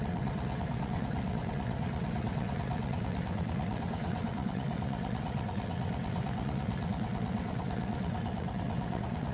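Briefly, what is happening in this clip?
A boat's engine running steadily at an even pace.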